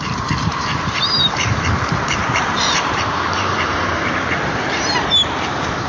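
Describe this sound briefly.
A flock of gulls and mallard ducks on a pond calling.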